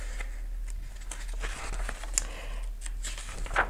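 Paper pages of a printed booklet being turned and handled: a run of rustles and crinkles with a few sharper flicks of the sheets.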